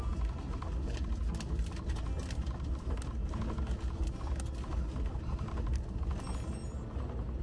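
Velomobile rolling along a rough lane: a steady low rumble of the tyres and road through the shell, with frequent small knocks and rattles.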